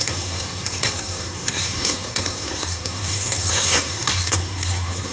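Onion and ginger-garlic paste sizzling in oil in a pressure cooker as its water cooks off, stirred with a metal spatula that clicks and scrapes against the pot now and then, the sharpest click about half a second in.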